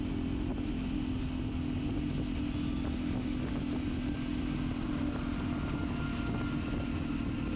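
Motorcycle engine running steadily while riding at cruising speed, with a rough wind rumble on the microphone.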